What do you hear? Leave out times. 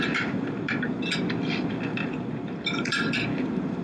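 Cutlery clinking against dinner plates.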